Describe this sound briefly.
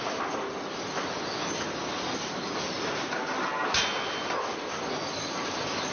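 Air forging hammer running with a steady, loud mechanical din.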